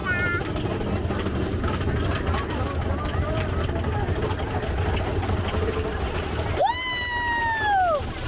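Big Thunder Mountain Railroad mine-train roller coaster rumbling along its track, with riders whooping: one long falling scream about six and a half seconds in, then short rising whoops near the end.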